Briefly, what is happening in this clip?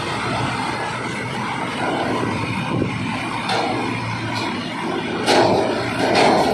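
Diesel engines of several ACE mobile cranes running hard under load as their booms lift an overturned tanker truck upright.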